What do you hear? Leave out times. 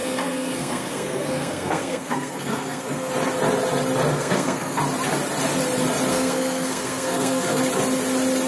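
Excavator engine and hydraulics running steadily, a constant hum under a noisy hiss, with a few faint knocks.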